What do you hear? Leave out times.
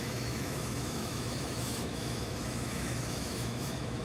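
Steady mechanical hum and rushing from a tailor's professional steam-iron pressing setup while wool trousers are pressed.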